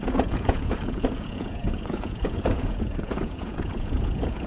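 Electric mountain bike riding over a rocky trail: a steady low wind rumble on the microphone with frequent rattles and clicks from the bike as it rolls over rocks.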